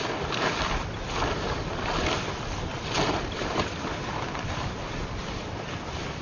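Wind buffeting the microphone with a steady low rumble, with short rustles several times as a tarp is rubbed over and draped across a young horse.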